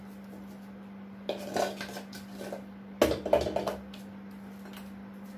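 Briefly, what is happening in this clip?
Stainless steel pots and bowls clinking and knocking as they are handled, in three short bursts of knocks.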